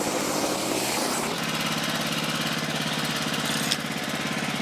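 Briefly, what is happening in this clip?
Wood-Mizer LX55 band sawmill running.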